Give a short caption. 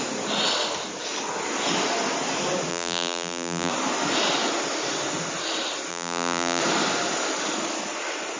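Air rowing machine's fan flywheel whooshing with each pull.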